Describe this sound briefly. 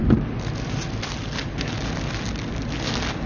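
A steady rumble from a rolling cart's wheels on a concrete floor, with many short crackles of plastic packaging over it.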